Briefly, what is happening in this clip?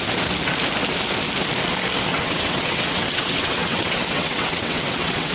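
Hail about the size of garbanzo beans coming down steadily on gravel and flagstones, making a dense, even hiss of countless small impacts.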